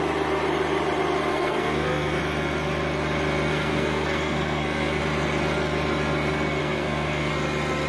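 John Deere 1025R subcompact tractor's three-cylinder diesel engine running steadily at about 3,000 rpm under load as the tractor climbs a steep hill in low range four-wheel drive.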